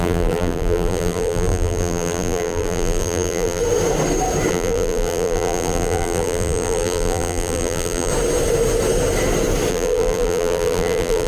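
A New York City Subway R211A car running between stations, heard from inside the car: a steady, loud running noise with a thin, high-pitched whine through most of it.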